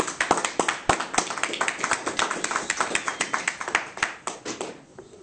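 A group of people clapping, dense and irregular, thinning out and dying away about five seconds in.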